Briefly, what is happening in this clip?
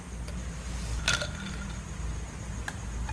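A stirrer and ice clinking against a tall glass of iced milk tea as it is stirred.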